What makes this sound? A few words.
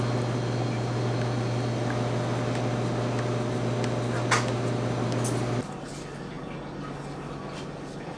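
machine hum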